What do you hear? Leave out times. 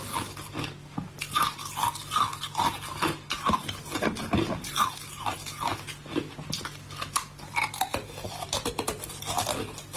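A person biting into and chewing hard ice cubes, a dense run of quick, crisp crunches and cracks.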